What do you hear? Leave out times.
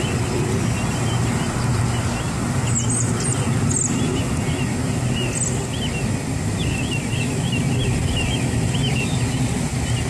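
Outdoor evening ambience.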